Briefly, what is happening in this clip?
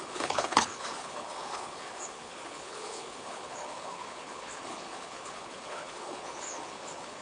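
Outdoor ambience: a steady hiss with a few faint, short bird chirps.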